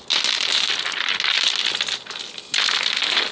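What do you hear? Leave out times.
Loose river rocks clattering and clacking against one another and scraping on concrete as they are picked up by hand and dropped back onto a rock bed, in irregular handfuls of sharp clicks.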